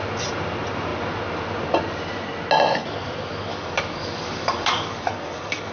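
Stainless-steel sieve and bowl being handled while roasted flour is scraped in and sifted: a steady scraping rustle with a run of metal clinks and taps, the loudest a ringing clang about halfway through.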